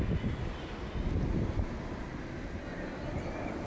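Open aerial gondola car running along its cable, heard as an unsteady low rumble, mixed with wind buffeting the phone's microphone.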